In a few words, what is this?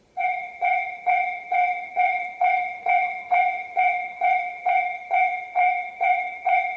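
crossing bell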